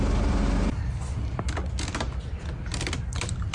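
A steady low hum that cuts off about half a second in, followed by scattered sharp clicks and short rustles of objects being handled.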